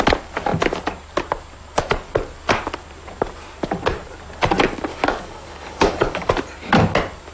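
A fistfight: irregular thuds and smacks of blows and bodies knocking against wooden furniture, about three a second.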